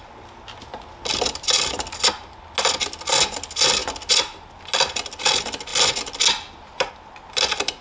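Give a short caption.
Self-forged hook tool cutting into a jacaranda bowl on a spring pole lathe.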